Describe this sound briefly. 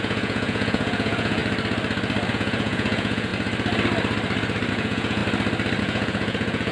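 Large engine-driven corn sheller running steadily under load while corn is fed into it: an even engine hum with the dense noise of the shelling machinery over it.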